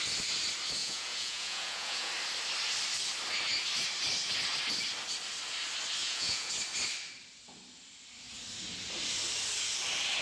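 A compressed-air blow gun hisses loudly as it blasts air through a washed diesel engine part, clearing out leftover dust and cleaning fluid. The air cuts off for about two seconds a little past the middle, then starts again.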